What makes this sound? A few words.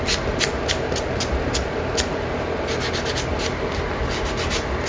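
nail buffer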